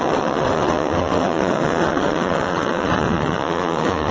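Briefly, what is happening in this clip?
Steady rush of surf breaking and washing up the beach, mixed with wind.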